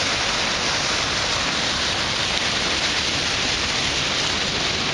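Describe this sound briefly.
Steady rush of water churned into splashing spray alongside a moving boat's hull, with a low hum beneath.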